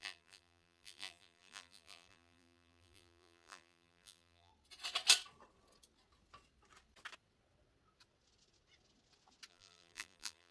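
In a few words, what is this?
metal handling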